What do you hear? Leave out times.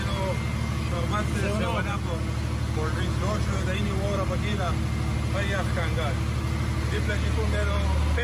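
An engine running steadily with a deep, even drone, under the chatter of many voices.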